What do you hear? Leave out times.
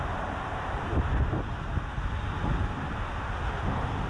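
Steady rushing of water and air inside an enclosed water-slide tube as a rider on an inner tube slides through it, with low rumbling underneath.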